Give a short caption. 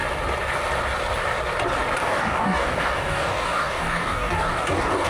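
Spice paste frying in oil in a metal kadai, with a steady sizzle, while a metal spatula stirs it and clinks and scrapes against the pan now and then.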